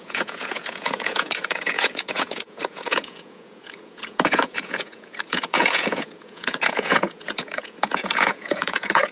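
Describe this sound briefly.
Hands unpacking and handling clear plastic storage containers with push-button lids.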